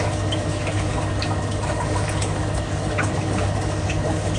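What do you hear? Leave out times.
Aquarium water bubbling and trickling steadily from the tank's filter and air line, over a low hum, with scattered small drips.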